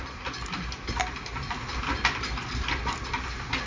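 A few faint, irregularly spaced clicks and small handling sounds over a low steady hum: objects being handled in the hands.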